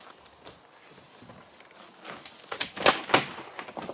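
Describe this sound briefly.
Footsteps on gravel as a Sportspal canoe is carried, over a steady chorus of crickets.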